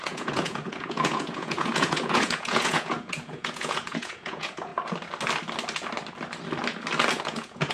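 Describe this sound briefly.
Hands mixing a plastic bucket of barbel bait (pellets, hempseed and dog-food kibble).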